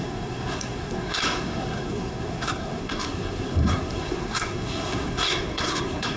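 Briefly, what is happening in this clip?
Irregular short scrapes and clicks of a small blade and applicator working epoxy putty: scraping the two-part JB Weld mix on a plastic lid and spreading it over the dented front of a tin toy car body.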